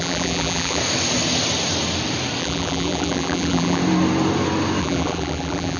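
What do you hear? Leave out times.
Heavy rain pouring down on a city street, with cars driving past on the wet road, their engines and tyre hiss swelling and fading.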